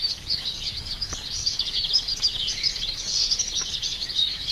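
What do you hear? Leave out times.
Dense chorus of many small songbirds chirping and twittering without a break, over a faint low rumble.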